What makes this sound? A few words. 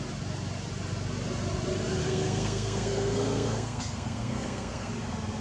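engine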